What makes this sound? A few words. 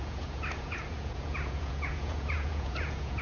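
bird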